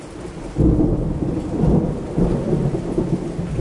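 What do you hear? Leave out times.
A long peal of thunder over steady rain.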